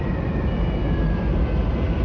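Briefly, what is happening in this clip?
Distant railway locomotive moving slowly through the station. It makes a steady low rumble with a few faint, short high-pitched tones.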